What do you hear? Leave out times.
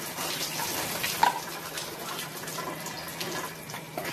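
Bath water being scooped from a plastic tub with a dipper and poured over a person, splashing down.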